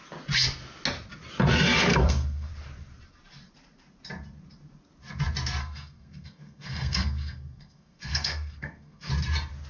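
Small hand tool scraping and rubbing across the fins of a classic Mini's copper-core radiator as the bent fins are straightened one by one. It comes as a run of short scrapes about a second apart, the longest and loudest about one and a half seconds in.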